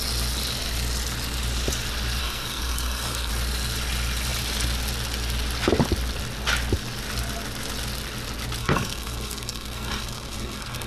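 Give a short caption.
Batter sizzling in a hot Hong Kong egg waffle pan.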